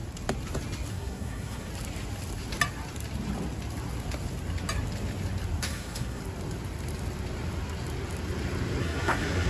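Hotteok frying on an oiled griddle, a steady sizzle, with a handful of sharp metal clinks as steel hotteok presses and utensils are handled on it. A low steady rumble runs underneath.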